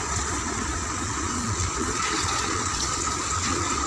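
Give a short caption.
Hot oil sizzling steadily in a kadai as chayote pakoda batter deep-fries.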